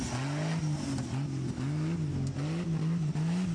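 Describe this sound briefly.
Off-road racing buggy's engine revving up and down repeatedly as the throttle is worked under load on a dirt climb.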